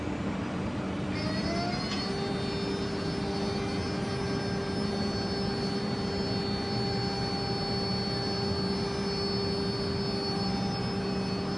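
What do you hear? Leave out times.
Woodmaster 5-axis CNC machining centre running.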